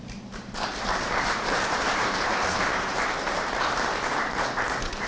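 Audience clapping, starting about half a second in and dying away near the end.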